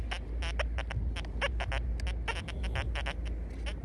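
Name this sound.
metal detector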